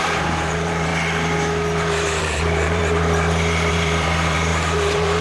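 Compact tractor engine running steadily under load while its front loader digs out a tree stump, with a higher whine on top that comes and goes.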